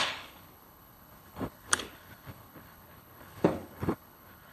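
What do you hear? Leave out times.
Small wrench and plastic wheel being worked off an RC buggy's front hub.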